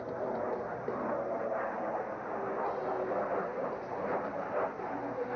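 F-16 Fighting Falcon jet flying overhead, its engine heard as a steady, dense rushing noise.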